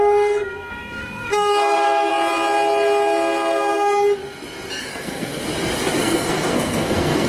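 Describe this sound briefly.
MBTA commuter train's air horn sounding the grade-crossing signal as it approaches.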